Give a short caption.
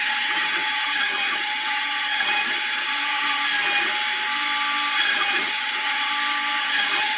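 Piranha CNC router cutting into a wooden board.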